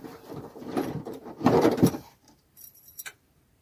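Hands rustling and handling small table-assembly parts, loudest about two seconds in, then a few light clinks of small metal pieces such as washers and nuts.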